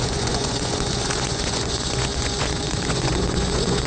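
Shielded metal arc (stick) welding with a 1/8-inch 7018 electrode: the arc burns steadily with a dense, even crackle of small pops, laying a horizontal fill pass at about 130 amps.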